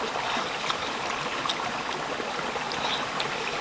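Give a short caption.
Steady rush of running stream water, with a few faint smacks and clicks of someone eating meat by hand.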